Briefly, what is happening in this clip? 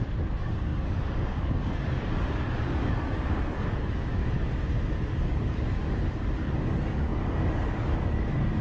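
Motor scooter ride.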